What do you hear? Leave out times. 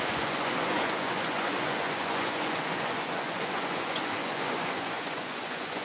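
Heavy rain falling steadily and splashing into puddles on muddy ground.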